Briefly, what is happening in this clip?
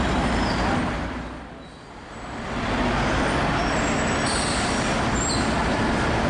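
City traffic with buses passing close by: a loud, steady rush of engine and road noise.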